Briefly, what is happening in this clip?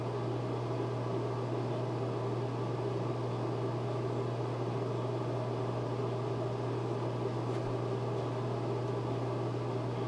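Steady machine hum, like a fan running.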